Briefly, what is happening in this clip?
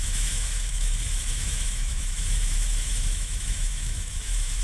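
Strong gusty wind buffeting a GoPro's microphone: a heavy low rumble under a bright, crackly hiss, easing briefly a few times before gusting up again.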